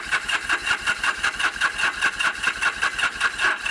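1976 Kawasaki KZ750 parallel-twin engine being cranked over in a steady, rapid rhythm of about five pulses a second without starting. The engine is not firing because the ignition is giving no spark.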